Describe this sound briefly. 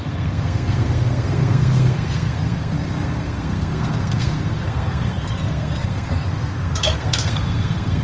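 Busy street-market background: a steady low rumble of traffic, with a few sharp clicks and knocks.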